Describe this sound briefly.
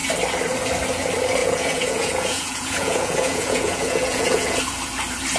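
Tap water running steadily into a bathroom sink as shaving lather is rinsed off.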